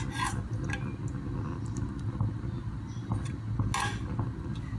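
A few separate light clicks and taps of kitchenware over a low steady hum, with a short rustle at the start; the loudest click comes about four seconds in.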